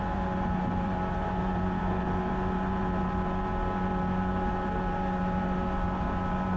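Inside a JNR 475 series electric multiple unit, heard from the vestibule at the car's end: a steady hum of several fixed tones over a low rumble, holding the same pitch throughout.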